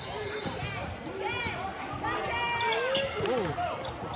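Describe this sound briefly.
Indoor basketball game: a ball bouncing on the hardwood court amid the shouts of players and onlookers in a large echoing gym.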